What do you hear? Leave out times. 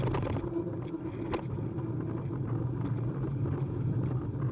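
Ride-along noise of a moving bike.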